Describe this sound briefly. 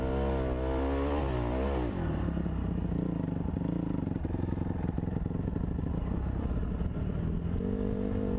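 2005 Honda CRF250R's four-stroke single-cylinder engine under way on a rough dirt trail.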